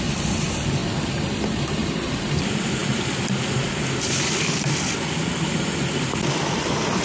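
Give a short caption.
Steady rush of running river water.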